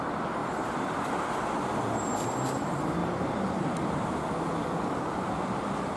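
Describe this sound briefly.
City road traffic.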